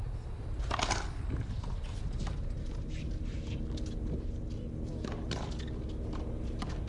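A racquetball rally ending: one hard, sharp strike of the ball about half a second in, then scattered lighter knocks and taps, over a steady low rumble.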